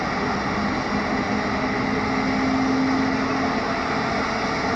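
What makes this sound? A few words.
jet engine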